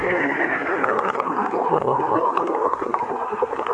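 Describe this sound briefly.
Underwater sound picked up by a camera in its waterproof housing while snorkeling: a steady gurgling, rushing wash of water.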